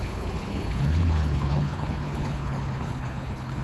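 Lexus LC 500h's 3.5-litre V6 hybrid drivetrain as the car pulls away: the engine note rises about a second in, then holds steady and slowly fades as the car recedes.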